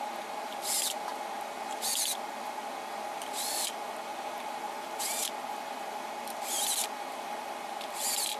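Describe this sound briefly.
Black & Decker cordless drill-driver running with a steady whine while driving screws into a circuit board.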